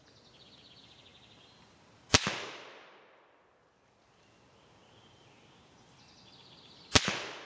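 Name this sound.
rifle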